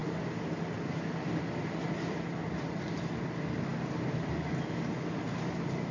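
Steady low hum, like a fan or motor running, with the soft squelching of besan batter being beaten by hand in a steel bowl.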